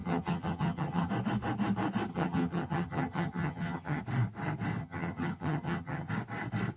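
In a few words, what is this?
hand file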